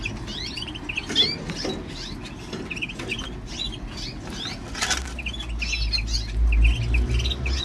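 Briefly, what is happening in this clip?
Caged canary giving many short, high chirps all the way through, with now and then a sharp click and a flutter of wings as it hops between perch and cage floor.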